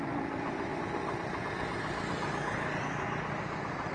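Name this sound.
road traffic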